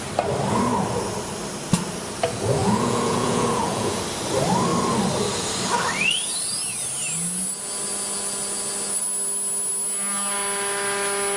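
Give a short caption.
CNC wood router with a 9 kW HSD spindle.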